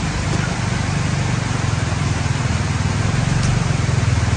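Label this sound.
engine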